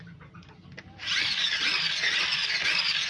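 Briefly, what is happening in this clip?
Toy friction-powered monster truck whirring loudly, its flywheel gearing spinning as the truck is pushed. It fades out early, with a few light plastic clicks.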